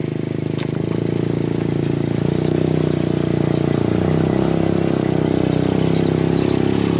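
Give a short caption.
Quad bike (ATV) engine running steadily as it rides along.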